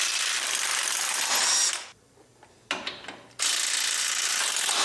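Cordless impact wrench hammering in two bursts of about two seconds each, with a short pause between, as it loosens the bolts that hold the steering gearbox to the frame rail.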